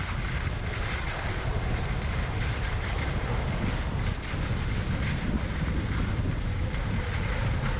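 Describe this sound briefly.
Steady wind buffeting the helmet-mounted GoPro 8's microphone during a downhill ski run, with the continuous hiss of skis sliding over snow beneath it.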